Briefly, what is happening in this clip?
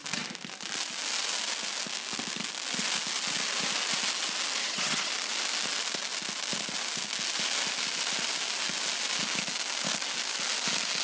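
A ground firework throwing up streams of sparks: a steady, dense hiss packed with fast crackles and small pops, with no big single bang.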